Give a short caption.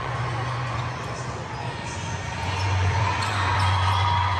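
A volleyball thudding on a gym floor and off players' hands, with the echoing noise of a large gym and a steady low hum underneath.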